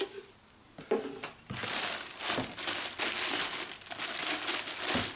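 Clear plastic packaging bag crinkling and rustling as a leaf blower tube is pulled out and unwrapped, continuous from about two seconds in. Before that come a few light knocks of parts being handled.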